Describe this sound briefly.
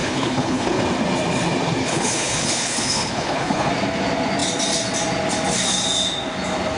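KTT through train of double-deck coaches with its electric locomotive at the rear running through the station at speed.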